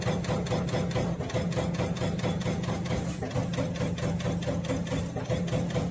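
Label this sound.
turret punch press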